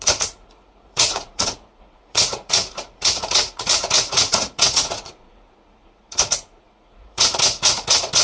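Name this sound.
typewriter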